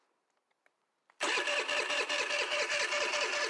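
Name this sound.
engine starter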